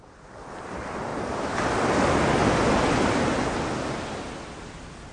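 A long rush of noise that fades in from silence, swells to a peak about two and a half seconds in, then dies slowly away.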